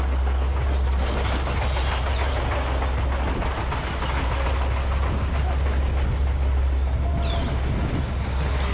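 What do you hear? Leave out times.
Heavy diesel engines of dump trucks and an excavator running at an earthworks site, a steady low rumble.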